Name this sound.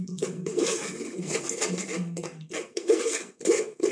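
sieve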